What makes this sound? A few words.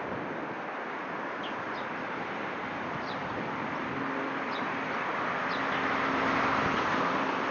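traffic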